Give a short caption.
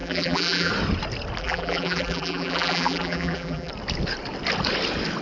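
Choppy seawater sloshing and splashing around a camera bobbing at the surface, in a steady run of irregular slaps with some wind on the microphone.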